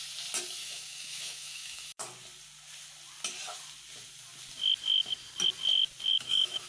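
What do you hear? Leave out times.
A metal spatula stirs and scrapes onions and spices frying in a pan.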